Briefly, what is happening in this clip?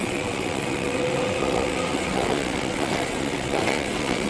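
A former Hankyu electric train running, heard from inside the car: a steady rumble of wheels on rail, clickety-clack of the rail joints, and a faint traction-motor whine.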